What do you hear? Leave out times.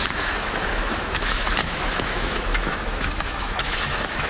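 Ice hockey play heard from a skating referee's body camera: skates scraping and carving the ice, with scattered sharp clacks and knocks of sticks, puck and boards over a low rumble of wind on the microphone.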